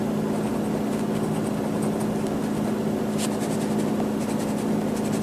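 Ballpoint pen scratching across paper as lines of a drawing are traced over thickly, over a steady low hum.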